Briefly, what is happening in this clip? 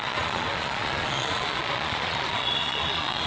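Steady din of a large hall full of volleyball courts: many people talking at once, balls bouncing and being struck, and short high squeaks coming again and again throughout.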